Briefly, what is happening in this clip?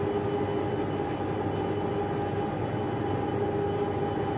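Siemens VAL 208 NG rubber-tyred automatic metro train heard from on board.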